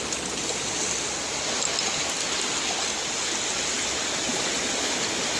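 Steady wash of small sea waves breaking on rocks, with a couple of faint clicks about two seconds in.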